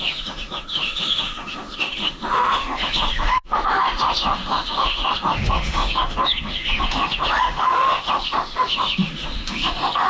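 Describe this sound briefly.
A flock of baby chicks peeping in a continuous high chorus, with lower, rapid chicken clucking throughout.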